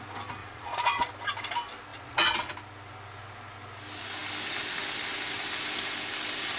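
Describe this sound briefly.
Stovetop cooking.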